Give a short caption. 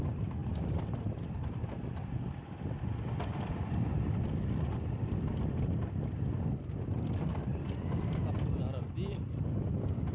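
A vehicle running along a rough dirt road, with wind rumbling on the phone's microphone.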